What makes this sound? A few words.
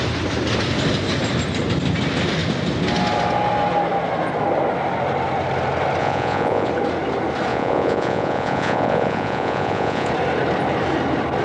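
freight train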